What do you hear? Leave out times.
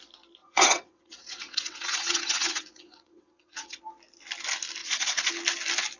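Steel scraper spatulas clinking and knocking on a steel ice cream roll cold plate, in separate sharp strikes, with two longer stretches of crinkling and tearing as peanut butter cup packaging is opened and the cups unwrapped.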